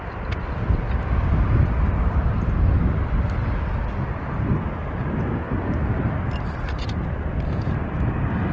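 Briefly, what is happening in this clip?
Airbus A321-211 airliner's CFM56 jet engines running steadily as it taxis onto the runway: an even, mostly low-pitched engine noise.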